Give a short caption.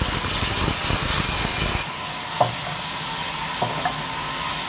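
Large sawmill band saw running with a steady high hiss.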